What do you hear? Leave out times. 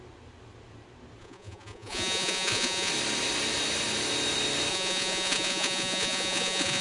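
Cordless drill boring pilot holes into an MDF drawer side for the drawer-slide screws. There are two steady runs.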